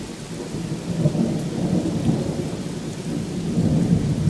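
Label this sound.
thunderstorm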